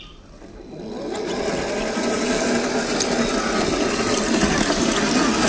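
Electric drivetrain of an Axial SCX10 II RC crawler (550-size 21-turn motor and gearbox) whirring steadily, rising about half a second in as the truck drives close past. Its tyres crunch over dry leaves and gravel, with a few sharp crackles.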